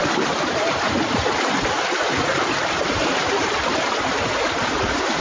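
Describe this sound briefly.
Shallow rocky stream running and trickling over stones, a steady even rush of water.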